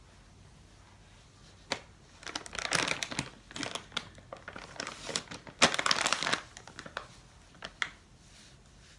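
A paper tissue being crumpled and rustled in the hands, in irregular crinkling bursts that start about one and a half seconds in and are loudest about five and a half seconds in, with a couple of short sharp crackles near the start and near the end.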